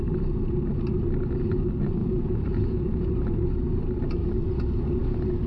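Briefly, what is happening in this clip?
Steady low rumble of wind and road noise from a moving ride.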